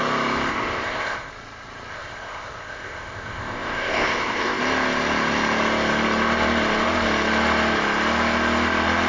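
Taotao 150cc ATV's single-cylinder engine running under throttle. It eases off about one and a half seconds in, picks up again about three and a half seconds in, and runs steadily and louder through the rest.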